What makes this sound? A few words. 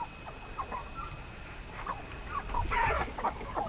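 chicken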